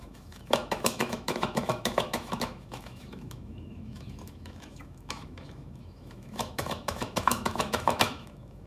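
A deck of oracle cards being shuffled by hand: two short bursts of rapid flicking and clicking, about half a second in and again around six and a half seconds in.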